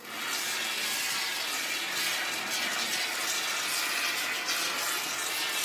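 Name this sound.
spray foam can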